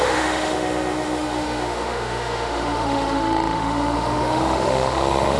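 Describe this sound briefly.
Motorcycle engine of a mini modified pulling tractor running at high revs through a pull.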